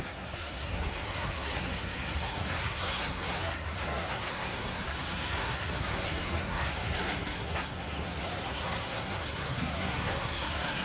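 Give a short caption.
Fully loaded coal hopper cars rolling past at close range: steel wheels on the rails make a steady, continuous clatter.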